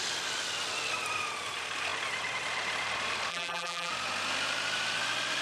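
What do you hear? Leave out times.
Suzuki GSX1400 inline-four engine heard from on board over a steady rush of wind noise.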